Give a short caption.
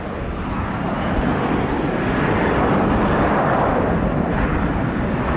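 Boeing 737-800's CFM56-7B turbofan engines at takeoff power.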